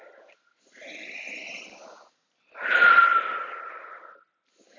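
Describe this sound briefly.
A woman breathing hard in time with repeated side lunges.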